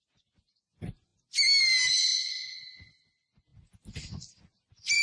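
An owl giving two loud, high-pitched whistled screeches. Each dips slightly in pitch at the start, then holds and fades away over about a second and a half. The second comes about three and a half seconds after the first. Faint low thumps come just before each call.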